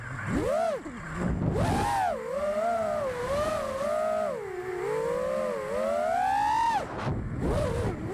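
Motors and props of a 5-inch FPV freestyle quadcopter (T-Motor Pacer V3 2207 1750KV on 6S, Gemfan 5136 props) whining, the pitch swooping up and down with the throttle through flips and dives. It drops sharply about half a second in and twice more near the end, where throttle is chopped and punched, then holds a steady high whine.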